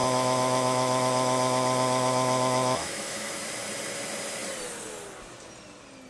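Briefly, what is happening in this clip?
Vacuum cleaner motor running with a loud, steady hum.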